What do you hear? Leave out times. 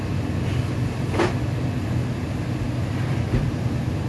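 Steady low hum of grocery-store refrigeration.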